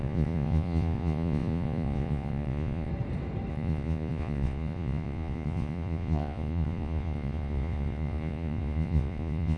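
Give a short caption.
Freight train's cargo wagons rolling past on the rails.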